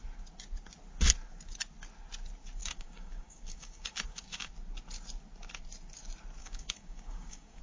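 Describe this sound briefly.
Metal climbing gear, carabiners and nuts on a trad rack, jangling and clinking as it is handled and moved.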